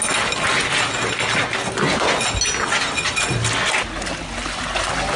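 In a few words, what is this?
pig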